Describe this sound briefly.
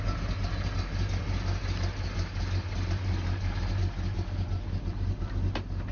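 The 440 cubic-inch big-block V8 of a 1969 Dodge Charger R/T idling steadily, heard at the exhaust, its note low and even.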